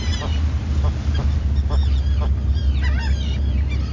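A nesting seabird colony calling: many short, harsh, high calls overlapping throughout, over a steady low rumble.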